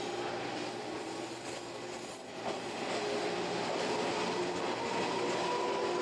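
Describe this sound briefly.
A JR 415 series electric train running slowly into the platform.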